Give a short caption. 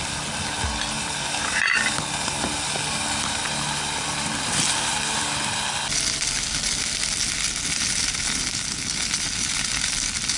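Food sizzling in a pan.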